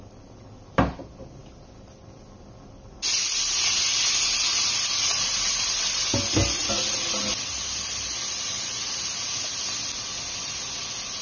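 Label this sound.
frying food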